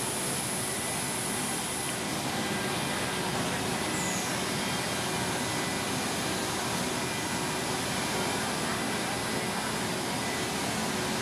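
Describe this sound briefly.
CNC wood machining center with HSD spindles running as it mills a wooden block: a steady loud rush of noise.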